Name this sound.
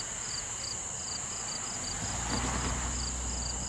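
cricket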